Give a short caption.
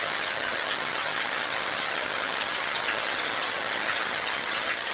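Steady rain falling, a continuous hiss dotted with many close individual drop hits.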